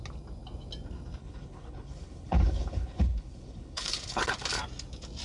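Two dull low thumps about half a second apart a little before halfway, followed by a run of crisp rustling and clicking noises.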